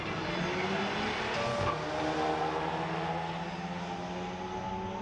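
Drag-racing cars accelerating down the strip, their engines revving up with a rising pitch and fading slightly as they pull away.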